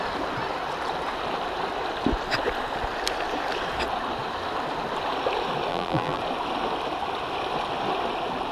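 Steady rush of river water flowing and washing past a boat, with a few faint knocks and small splashes between about two and four seconds in.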